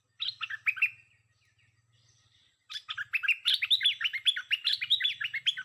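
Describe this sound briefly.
Caged decoy stripe-throated bulbul singing.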